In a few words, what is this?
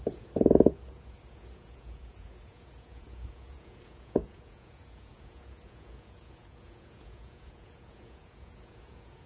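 insect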